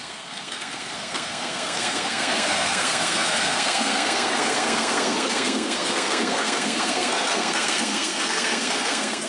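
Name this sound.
train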